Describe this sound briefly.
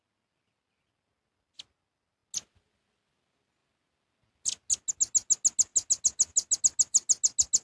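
Velvet-fronted nuthatch calling: a few sharp high single notes.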